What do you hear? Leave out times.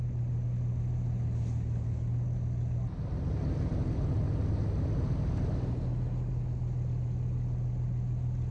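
A boat's engine running steadily while the boat is underway, a loud low drone.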